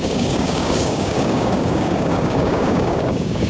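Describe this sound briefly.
The twin turboprop engines and propellers of a DHC-8 Q200 passing close on landing.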